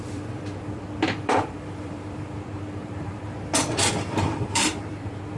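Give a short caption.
Scattered knocks and clatters of kitchen things being moved and set down on a stone countertop.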